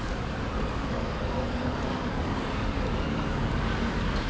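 Steady city street traffic noise, a continuous rumble of passing vehicles.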